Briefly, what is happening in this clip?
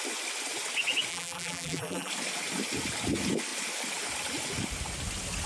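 Steady hiss of light rain falling on trees and foliage.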